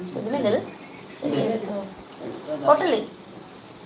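Soft, broken-up speech: three short spoken phrases with pauses between them, quieter than the talk just before and after.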